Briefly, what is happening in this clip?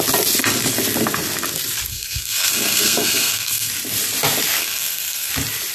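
Chopped okra pieces tumbling into a non-stick frying pan and being pushed about.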